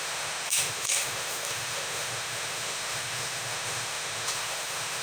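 Steady hiss of rain falling. About half a second in come two sharp crunches of chewing a mouthful wrapped in fresh leafy vegetables.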